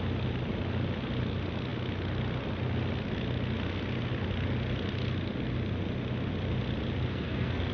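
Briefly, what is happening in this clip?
Avro Lancaster's four Rolls-Royce Merlin V12 engines running together steadily on the ground at low power, propellers turning, with a deep even drone that does not rise or fall.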